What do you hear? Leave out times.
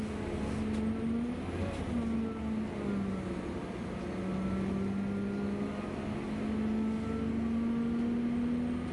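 Inside a Class 197 diesel multiple unit under way: the underfloor diesel engine and running gear sound continuously.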